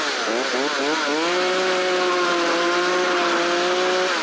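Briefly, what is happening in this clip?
Gas-powered two-stroke chainsaw running at high revs as its bar cuts into a plastic bucket.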